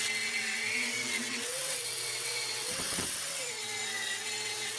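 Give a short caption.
Handheld electric power tool switched on and working continuously, its motor tone sagging and recovering several times as it is pressed into the work, under a harsh scraping hiss.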